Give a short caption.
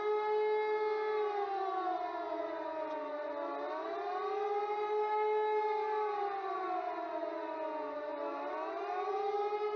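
Civil defence warning siren sounding its annual test.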